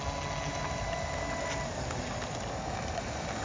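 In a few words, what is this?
RC airplane motor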